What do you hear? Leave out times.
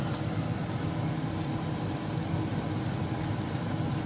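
Beef and bell pepper stew simmering and sizzling in a pan over a steady low hum, with a few sharp clicks of the wooden spatula against the pan as it is stirred.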